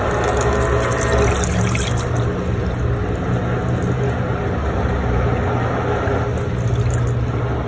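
Soapy wash water running steadily out of a Giantex portable washing machine's drain hose into a sink drain, with a steady low hum underneath.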